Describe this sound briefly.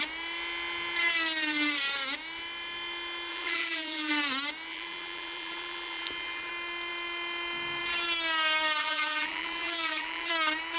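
Handheld rotary tool running at high speed, cutting a slot into a wooden lure section. The motor's pitch dips each time the bit bites into the wood, with repeated bursts of grinding through most of the run.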